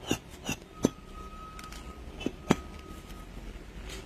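Handling noise from craft pieces being picked up and set down on a cloth-covered table: about five light, sharp taps and clicks, two close together near the start and two more about two seconds in.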